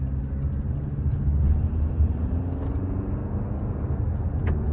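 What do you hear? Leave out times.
Inside the cabin of a 2024 Toyota RAV4 Limited.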